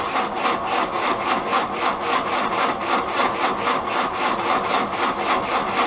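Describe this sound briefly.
Willys L134 Go Devil four-cylinder engine being cranked over by its starter in a long rhythmic spell. After a break it is cranked again.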